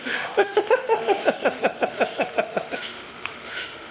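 A woman laughing in a quick run of short, falling "ha" sounds for about two and a half seconds, over a faint steady low hum.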